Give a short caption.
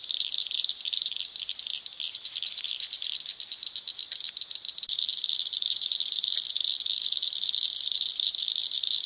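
Evening bird calls, short varied notes over a faint steady high insect tone.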